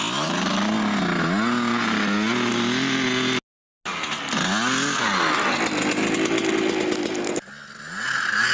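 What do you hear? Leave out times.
1991 Husqvarna WMX 125 two-stroke dirt bike engine revving up and down over and over as the bike spins and slides in snow.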